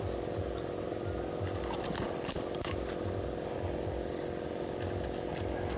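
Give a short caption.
A steady, high-pitched insect drone over a low steady hum.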